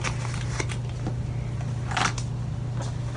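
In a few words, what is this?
paper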